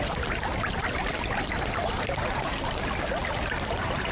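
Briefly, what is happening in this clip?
Steady trickling, running water with short, high bird chirps scattered through it and occasional sharp clicks.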